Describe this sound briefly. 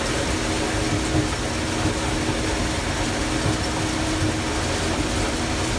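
Gleaner combine harvesting corn, heard from inside the cab.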